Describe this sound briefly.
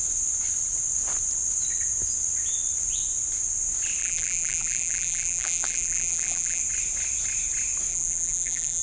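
Steady high-pitched insect chorus.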